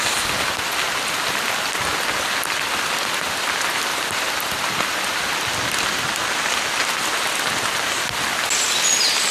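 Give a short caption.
Steady rain falling on forest leaves.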